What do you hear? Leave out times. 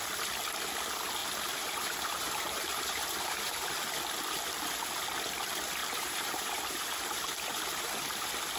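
Shallow stream running steadily over stones, with occasional small splashes as a gold-prospecting sluice is handled in the water and its mat is rinsed out into a gold pan.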